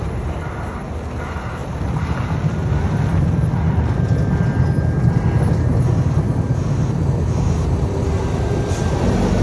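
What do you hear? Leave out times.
Diesel engines of 8x4 tipper trucks running close by as the trucks move at low speed.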